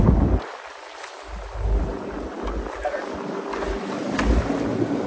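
Wind buffeting the microphone in uneven gusts over the hiss of water from a moving boat.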